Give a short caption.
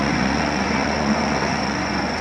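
Passenger train coaches rolling away on the rails after passing at speed, a steady wheel-on-rail rumble that fades slowly. A steady high-pitched tone runs over it.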